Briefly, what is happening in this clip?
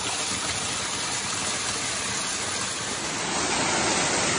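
Mountain stream rushing and splashing over boulders in small cascades, a loud, steady rush of water. Its level and tone change abruptly a few times.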